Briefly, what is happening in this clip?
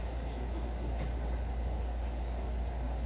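Mugunghwa-ho passenger train rolling slowly into a station, heard from inside the coach: a steady low rumble with a few faint clicks.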